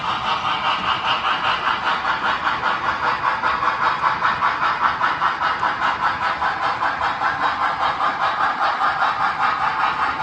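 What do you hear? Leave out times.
HO scale model freight train running on the layout's track: a steady mechanical whirr and clatter with an even, rapid pulsing throughout.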